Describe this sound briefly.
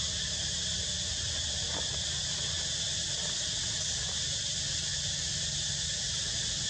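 Steady, high-pitched drone of insects such as cicadas or crickets, even throughout, over a low steady rumble.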